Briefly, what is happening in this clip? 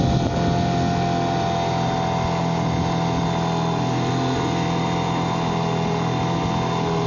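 Mariner 15 hp outboard motor running steadily at cruising throttle, driving the boat along, over the rush of the wake.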